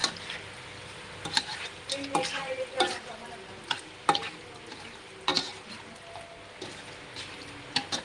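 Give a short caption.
Spoon stirring chicken and squid in a frying pan, scraping and clicking against the pan at irregular intervals over a steady sizzle of frying.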